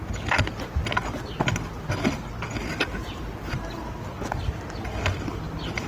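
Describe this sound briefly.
Small hand hoe scraping and chopping through soil and grass between rows of garlic: a series of faint, irregular scrapes and knocks.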